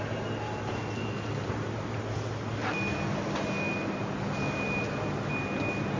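Car assembly line floor noise: a steady machinery hum and hiss with a few sharp clicks and knocks. About two and a half seconds in, a low hum strengthens and a thin high steady tone comes in, briefly breaking off now and then.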